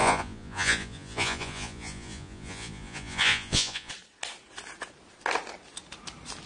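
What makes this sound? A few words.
plastic wrapper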